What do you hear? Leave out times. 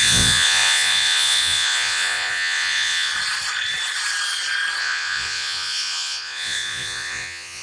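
Hercules 12-inch sliding compound miter saw starting up with a quickly rising whine.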